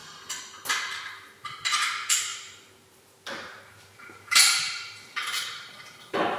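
A string of about seven sharp knocks and clinks at irregular intervals, each dying away within about a second; the loudest comes about four and a half seconds in.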